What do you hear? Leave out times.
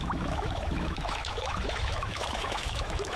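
Creek water flowing and lapping, over a steady low rumble, with a few short sharp sounds scattered through it.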